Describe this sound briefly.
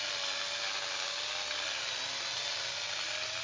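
A machine running steadily: a slightly wavering whine over a loud hiss.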